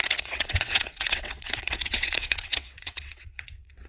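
Plastic wrapper of a sealed trading-card pack crinkling and crackling in the hands as it is gripped and worked open at the top. The crackling is a quick, dense run of small clicks and fades down about three and a half seconds in.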